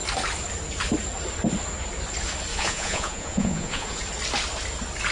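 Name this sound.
rowboat oars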